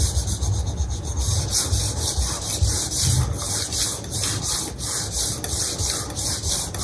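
A high-carbon steel Santoku knife blade is being stroked back and forth on a dry 100-micron diamond resin sharpening stone. Faint, quick, repeated scraping strokes as the blade is thinned near the tip, with no water on the stone.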